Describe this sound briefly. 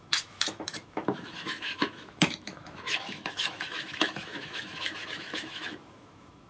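Metal spoons clinking against each other and the rim of a mixing bowl while chili paste is scraped off and stirred into a soy-sauce mixture. Sharp taps come again and again, with longer stretches of scraping and stirring.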